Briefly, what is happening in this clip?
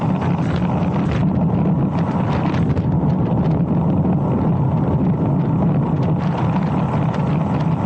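Steady wind rush over an action camera's microphone on a road bike descending at speed, with no break or change in level.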